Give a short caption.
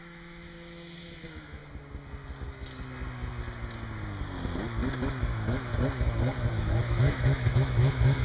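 Snowmobile engine running and growing steadily louder.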